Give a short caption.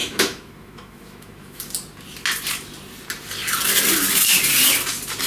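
Blue packing tape being picked at and peeled off the plastic top of a new tumble dryer.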